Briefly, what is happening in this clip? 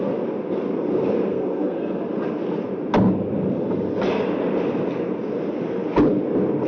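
Ice hockey play close to the goal.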